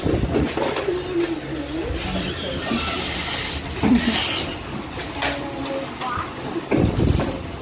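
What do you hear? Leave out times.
Hard plastic toy-garage parts being handled and fitted together, with a few sharp clicks and knocks and some rustling, while voices murmur faintly.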